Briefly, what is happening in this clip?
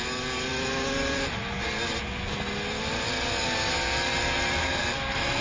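Yamaha Banshee 350's twin-cylinder two-stroke engine revving up and down as the quad is ridden along a gravel trail, under steady wind and tyre noise.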